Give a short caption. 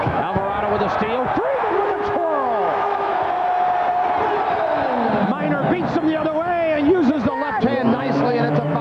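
Live basketball court sound: a ball being dribbled on a hardwood floor, with many short sneaker squeaks from players cutting and running.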